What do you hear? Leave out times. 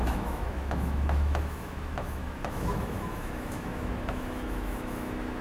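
A stylus writing on a smart-board screen: irregular sharp taps as it touches down, with light scratching between them.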